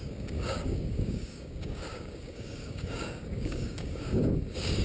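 Skate skis sliding on a packed snow trail with wind on the microphone, in a rhythm of about one stroke a second, and two louder rushes near the end.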